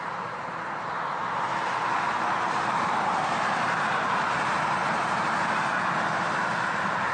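Road traffic: a steady rush of tyre and engine noise from passing vehicles, swelling over the first couple of seconds and then holding.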